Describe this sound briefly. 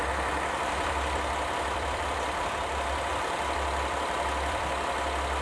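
A diesel engine idling steadily.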